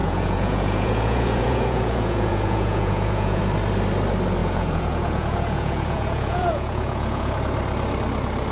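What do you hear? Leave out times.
HMT 5911 tractor's diesel engine running steadily under load as it pulls a heavily loaded sugarcane trailer at low speed, its pitch drifting slightly up and down.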